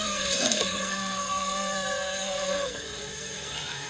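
Brushless motors and propellers of a Nazgul 5 five-inch FPV quadcopter whining, the pitch shifting as the throttle changes and dropping lower about three seconds in as it slows down. A couple of sharp clicks near the end.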